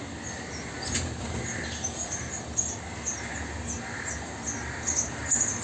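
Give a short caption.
House sparrow nestlings begging at the nest box.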